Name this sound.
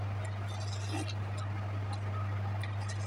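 eating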